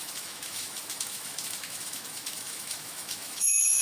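Steady rain sound ambience. About three and a half seconds in, a single bright chime strikes and rings out with several high tones, fading over about a second.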